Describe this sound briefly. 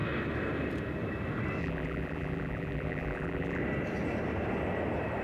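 Jet aircraft passing overhead.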